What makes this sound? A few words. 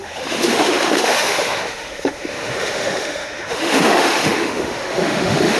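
sea waves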